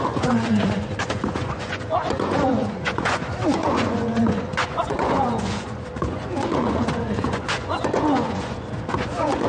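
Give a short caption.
Tennis rally on a clay court.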